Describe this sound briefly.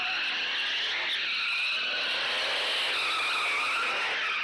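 Tyres squealing without a break as a Ford SVT Lightning pickup spins donuts, its supercharged V8 held at high revs underneath. The squeal wavers up and down in pitch as the truck swings round.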